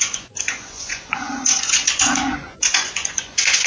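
Computer keyboard keystrokes: faint typing in short runs of quick clicks with brief pauses between them.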